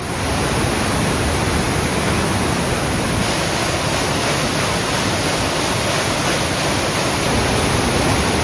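Brown floodwater of a swollen river rushing and churning over a check dam spillway: a steady, dense rush of water that sets in suddenly. The dam is overflowing in flood because its shutter could not be opened.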